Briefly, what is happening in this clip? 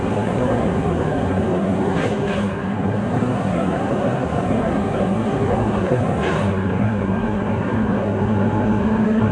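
Scania 164L 580's V8 diesel engine running steadily, heard from inside the cab on a downhill run, its drone slowly rising in pitch.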